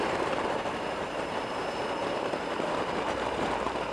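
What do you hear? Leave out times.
Wind rushing over the microphone with a motorcycle engine running underneath at road speed.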